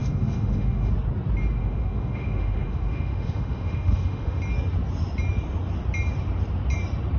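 Railroad grade-crossing warning bell dinging evenly, about one and a half strikes a second, over a steady low rumble, as a train approaches the crossing.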